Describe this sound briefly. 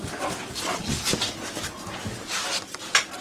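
A bullmastiff snuffling and panting close up, with irregular rustling and a few sharp knocks.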